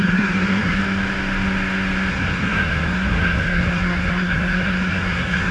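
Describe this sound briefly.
Yamaha snowmobile engine idling with a few knocks.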